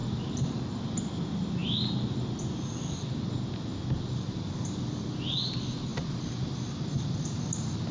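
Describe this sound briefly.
Dusk outdoor ambience: a steady high-pitched drone of insects.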